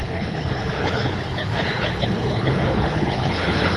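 Radio-controlled Freewing JAS-39 Gripen jet's 12-blade 80 mm electric ducted fan in flight at a distance: a steady rushing hum that grows slightly louder toward the end.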